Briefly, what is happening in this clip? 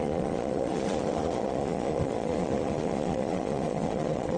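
Motorcycle engine running steadily on the move, its hum mixed with road and wind noise on the phone's microphone. A few brief knocks or rattles are heard along the way.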